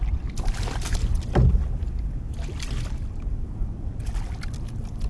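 Low steady rumble of wind and water around a kayak on open water, with one sharp knock about one and a half seconds in and scattered light clicks.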